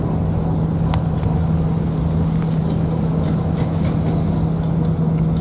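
A cat eating canned wet food from a dish, with faint short chewing and licking clicks over a steady low hum.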